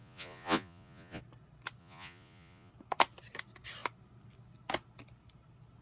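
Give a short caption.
Irregular sharp plastic clicks and taps as Classic Stampin' Pad ink pad cases are handled, opened and set down, and a clear stamp on an acrylic block is pressed onto the ink pad.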